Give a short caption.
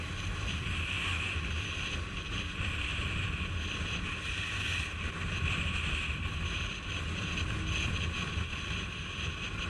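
Motorcycle riding at speed: wind buffeting the microphone over engine and road noise.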